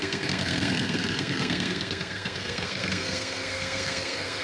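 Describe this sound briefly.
Electric hand mixer running steadily, its beaters whipping chilled custard and thick cream in a bowl.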